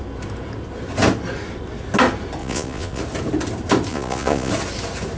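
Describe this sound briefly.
Cardboard box being opened on a table.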